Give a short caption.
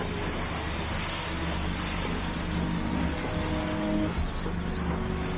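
A steady, dense rumbling noise with a low hum and a few faint held tones underneath, a continuous drone-like soundscape.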